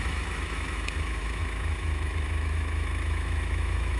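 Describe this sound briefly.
Go-kart engine running steadily as the Sodi kart laps the track, heard from on board, under a heavy low rumble of wind on the open kart.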